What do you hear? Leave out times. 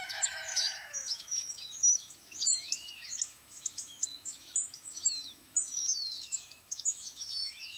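Songbirds calling and singing steadily, with many short, high chirps and ticks overlapping.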